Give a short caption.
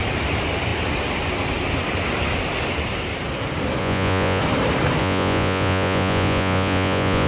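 Loud, steady rushing of water.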